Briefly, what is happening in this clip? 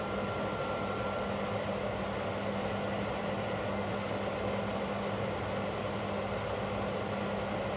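Steady drone of running machinery: a constant low hum over an even rushing noise.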